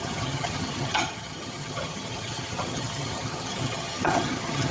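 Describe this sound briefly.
Wooden spatula stirring chicken and vegetables in a frying pan, scraping and clacking against the pan at irregular moments, over a steady sizzle of sautéing.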